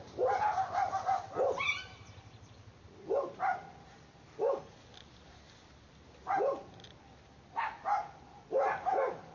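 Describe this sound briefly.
A dog barking repeatedly, in short barks that come singly or in quick runs of two or three at irregular gaps.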